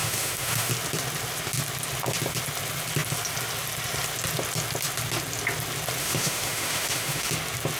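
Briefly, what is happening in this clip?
Dough pies sizzling in hot fat in a cast-iron frying pan as they are laid in one by one, with sharp crackles and pops.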